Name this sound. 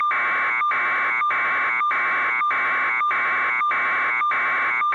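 buzz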